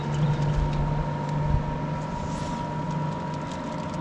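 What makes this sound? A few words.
trolling motor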